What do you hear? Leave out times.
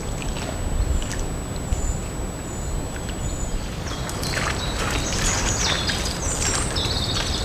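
Wild songbirds chirping and singing on and off over a steady outdoor hiss, with a thin, faint high tone running underneath.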